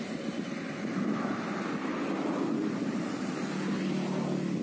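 Wind noise on the microphone mixed with the engine hum of a vehicle passing on the road close by.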